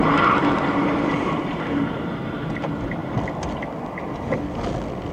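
Steady road and engine noise inside a moving car's cabin, picked up by a dashboard camera, slowly fading. About halfway through come faint ticks, about three a second.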